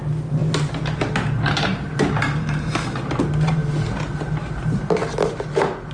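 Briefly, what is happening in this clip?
Irregular hard plastic clicks and knocks from a Genesis Hydrovac Plus canister vacuum being taken apart by hand: a latch is unclipped, the motor head is lifted off the water tank, and the filter housing is handled.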